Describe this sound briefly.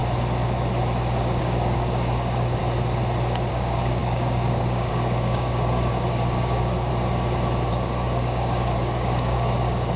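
Bombardier Dash 8-100's twin turboprop engines and propellers droning steadily in cruise, heard inside the cockpit as a deep, even hum with a few steady low tones.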